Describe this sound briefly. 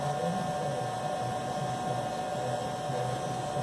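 A steady machine hum with a constant high tone, as from shop equipment left running.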